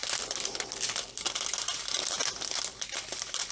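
Thin clear plastic bags of diamond painting drills crinkling as they are handled and shifted in the hands, with irregular light crackles.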